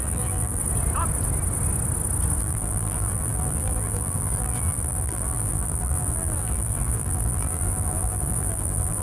crickets in the meadows, beetween the two runways, the area has been a bird sanctuary for a while, even when the airport was in operation. nowadays, people seem to respect it.
(SD702 DPA4060)